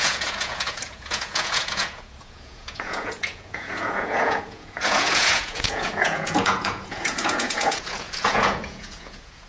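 Aluminium foil crinkling as it is handled over a cast-iron skillet, in several separate bursts of crackling, with a quick run of clicks about seven seconds in.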